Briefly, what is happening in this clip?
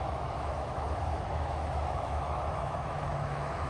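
Steady roar of interstate highway traffic: tyres and engines of cars and trucks passing at speed.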